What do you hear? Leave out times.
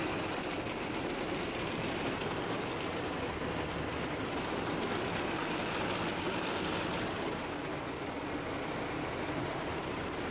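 Heavy rain falling on a car's roof and windshield, heard from inside the car as a steady, dense hiss and rumble.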